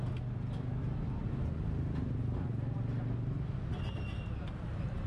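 A truck engine idling with a steady low rumble, amid street traffic noise and background voices.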